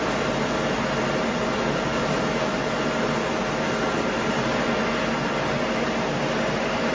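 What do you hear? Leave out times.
Stone flour mill running: a steady machine hum with a few constant tones over an even noise, unchanging throughout.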